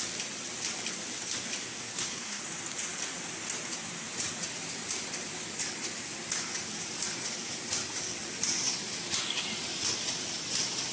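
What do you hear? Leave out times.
Automatic twisted-rope-handle paper bag machine running: a steady mechanical whir and high hiss.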